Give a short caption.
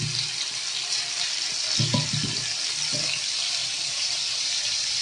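Seer fish steaks sizzling as they shallow-fry in hot oil on a flat pan, a steady high hiss. A few soft knocks come as more pieces are laid into the pan.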